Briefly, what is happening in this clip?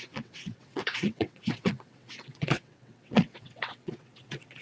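A kitten scrabbling on the floor as it wrestles and bats a white cloth: soft, irregular taps, scratches and rustles.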